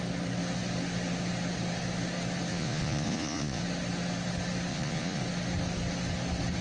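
Steady whirring hum of a cooling fan, with a low steady tone under it.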